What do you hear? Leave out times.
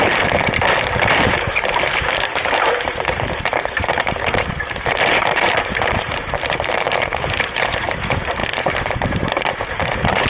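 Mountain bike riding down a rough forest trail, heard from a camera mounted on the bike: a constant rattle and clatter of the bike and mount jolting over roots and dirt, with tyre and wind noise.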